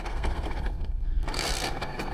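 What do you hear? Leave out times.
Simson S51's small two-stroke single-cylinder engine running with a rapid, uneven beat while the rider works the throttle. It is not taking throttle cleanly.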